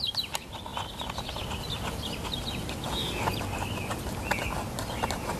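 Light clicks and taps of hands threading the bar nuts finger tight onto the studs of an electric chainsaw, metal against plastic, with faint bird chirps in the background.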